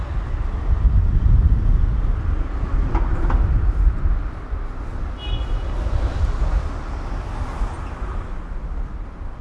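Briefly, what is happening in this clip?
Road traffic: vehicles passing one after another, each swelling and fading over a steady low rumble.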